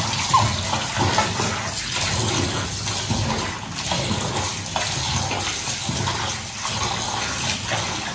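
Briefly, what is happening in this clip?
Tap water running into a steel bowl in a sink while raw chicken pieces are rubbed and washed by hand, with splashing.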